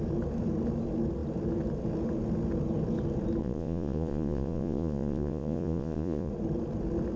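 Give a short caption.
Loud, steady wind noise and tyre noise from a road bicycle descending at speed, picked up by a camera mounted on the bike.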